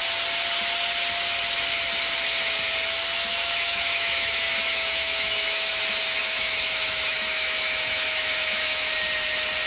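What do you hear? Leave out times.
Angle grinder with a thin cut-off disc running steadily while cutting into a metal gate frame: a steady high whine over a dense hissing grind, the pitch wavering slightly a few times as the disc bites into the metal.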